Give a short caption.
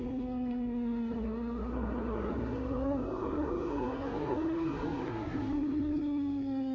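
BMW M1000RR superbike's inline-four engine at race pace, revving up through the gears on the straights and dropping revs for the corners several times, over steady wind rush.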